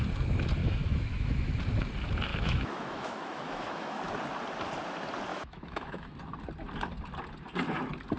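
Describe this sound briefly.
Wind buffeting the microphone of a camera on a mountain bike riding a gravel singletrack, mixed with the crunch of the tyres and rattling of the bike.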